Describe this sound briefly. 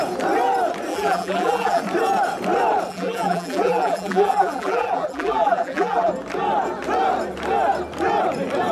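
A crowd of mikoshi bearers chanting in unison as they carry the portable shrine.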